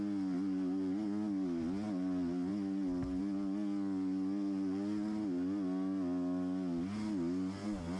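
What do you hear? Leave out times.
Enduro dirt bike's engine running under the rider, its pitch wavering up and down with the throttle.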